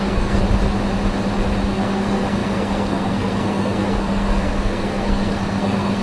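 Steady background hum and hiss with no speech: even room noise with one constant low-pitched hum and no distinct events.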